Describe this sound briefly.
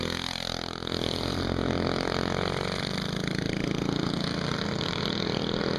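Small single-cylinder four-stroke go-kart engines running hard and revving up and down.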